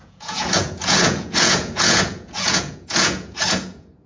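Cordless drill/driver running in short trigger bursts, about two a second, driving a fastener into the wooden floor panel of the trunk.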